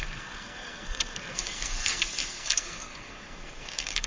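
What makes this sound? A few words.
bicycle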